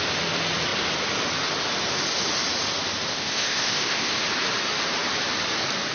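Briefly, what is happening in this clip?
Heavy rain pouring down on a paved street and sidewalk, a steady dense hiss.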